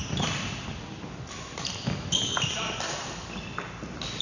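Badminton doubles rally on an indoor court: sneakers squeak on the court floor and rackets strike the shuttlecock with sharp pops.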